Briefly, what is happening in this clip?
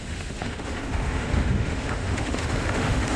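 Giant Trance X mountain bike ridden along a dirt singletrack: tyres crunching and rolling over dirt, with many sharp clicks and knocks from the bike rattling over bumps, and a low rumble.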